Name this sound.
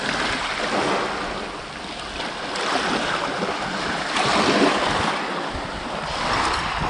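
sea waves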